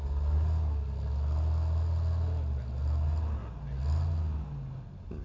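Rock-crawling buggy's engine revving hard under load as it climbs a rocky ledge, in one long surge and a second shorter one, easing off near the end.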